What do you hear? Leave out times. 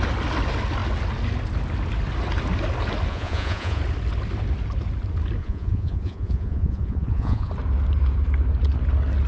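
Wind buffeting the microphone over waves washing against the rocks of a jetty.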